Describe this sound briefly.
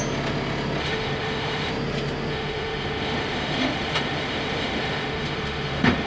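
Kitchen utensils and plastic containers knocking and clicking as they are set down on a wooden cutting board: scattered sharp knocks.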